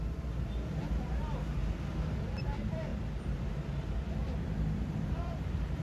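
A Yamaha Aerox scooter's single-cylinder fuel-injected engine is running with a steady hum at a very high idle, the fault being corrected through the idle speed control (ISC) reset.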